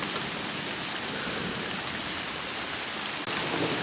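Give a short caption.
Steady rain falling on garden trees and leaves.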